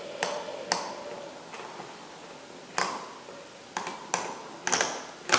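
A key being pushed into and turned in a clear acrylic practice padlock: a series of sharp, irregularly spaced clicks as the spring-loaded brass pins ride over the key's cuts, with the loudest click near the end as the plug turns.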